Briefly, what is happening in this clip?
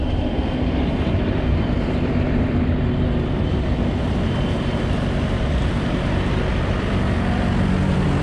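A car driving: steady engine and tyre road noise with a low rumble and a faint hum that drifts in pitch.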